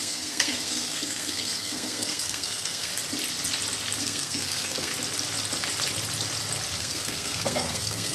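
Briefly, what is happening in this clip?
Batter-coated cauliflower florets deep-frying in hot oil in a stainless steel kadai, a steady sizzle and bubbling. A metal spoon clinks and scrapes against the pan now and then as the pieces are stirred.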